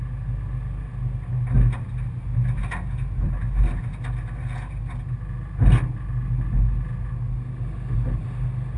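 Four-cylinder enduro race car engine idling steadily, heard from inside the car, with a few sharp knocks, the loudest about five and a half seconds in.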